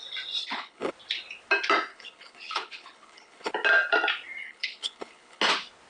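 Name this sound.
cutlery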